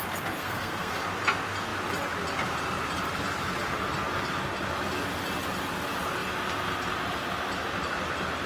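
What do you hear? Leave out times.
Diesel freight locomotive approaching slowly, its engine running as a steady low hum over general rail noise.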